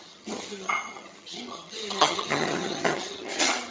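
Metal cutlery clinking against ceramic plates and dishes at a meal table: a few separate, sharp clinks.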